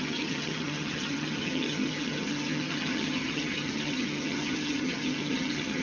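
Water running steadily.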